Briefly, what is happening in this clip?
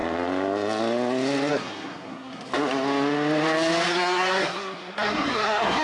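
Rally cars at full throttle, one after another: each engine's pitch climbs as the car pulls through a gear and drops back at every shift, over and over.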